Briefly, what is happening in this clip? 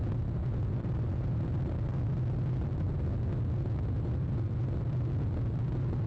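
A loud, steady low rumble from wind on the outdoor webcam's microphone, with no separate sounds standing out.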